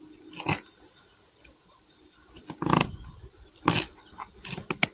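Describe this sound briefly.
Fillet knife cutting along a black bream's backbone, the blade crunching and scraping through bones and scaly skin in short, irregular strokes.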